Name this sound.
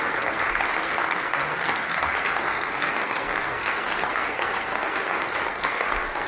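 applause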